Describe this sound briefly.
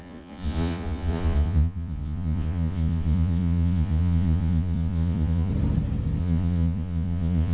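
The LT1 V8 of a 1994 SCCA World Challenge Camaro race car heard from inside the cockpit.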